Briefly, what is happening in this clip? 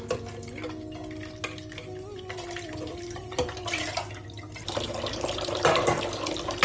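Hand-washing dishes in a stainless steel sink: running and splashing tap water, with clinks of a pot, cutlery and a plastic bottle.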